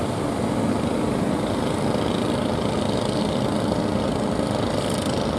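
A fishing boat's engine running steadily, under the continuous wash of breaking surf.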